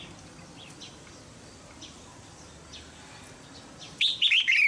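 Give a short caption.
Red-whiskered bulbul singing.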